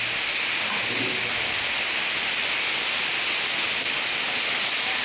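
Steady rain falling in a sunshower, pattering on pool and pond water and wet paving, with a couple of brief sharp ticks about a second in and about four seconds in.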